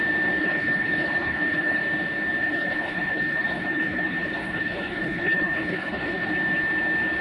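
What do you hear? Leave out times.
Electric motors of the railway carriage lifting jacks running steadily, a constant high whine over a lower hum, as the screw jacks raise the passenger carriage.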